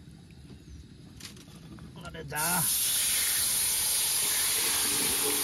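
Marinated chicken pieces dropped into hot oil in an iron wok, bursting into a loud, steady sizzle about two and a half seconds in.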